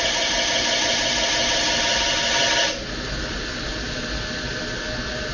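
Lehigh CNC lathe facing an aluminium-alloy wheel: the spindle turning and the tool cutting, with a steady hiss and several steady tones. About halfway the high hiss cuts off suddenly as the cut ends, and the spindle runs on with a lower rumble, slowing down.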